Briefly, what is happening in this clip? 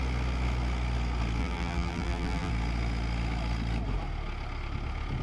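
Mahindra Arjun 555 DI tractor's diesel engine revving hard under load while its rear tyres dig in soft sand to haul a loaded trailer out.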